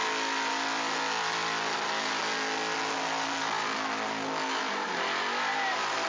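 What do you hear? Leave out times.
Supercharged ute engine held at high, steady revs during a burnout, with the rear tyres spinning against the bitumen.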